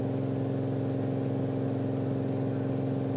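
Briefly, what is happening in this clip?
Cirrus SR22's six-cylinder piston engine and propeller droning steadily at constant power in level flight, heard inside the cabin. A short faint rush of hiss comes late on.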